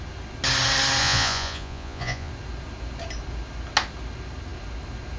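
Cordless power driver's motor running in one short burst of about a second, followed by a few small clicks and one sharp click.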